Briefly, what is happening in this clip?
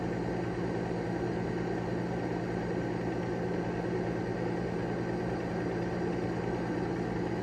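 IBM 5100 computer switched on: its power supply and cooling fan start at once and run with a steady hum.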